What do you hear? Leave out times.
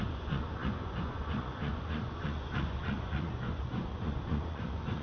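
Industrial steam locomotive approaching while working a train, its exhaust beating in a steady rhythm. Wind rumbles on the microphone underneath.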